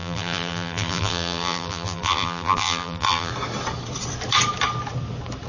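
Sparse small clicks and light metallic taps as hands handle the wiring and brass switch housing of a ceiling fan, a handful of sharper clicks between about two and five seconds in, some with a brief ring.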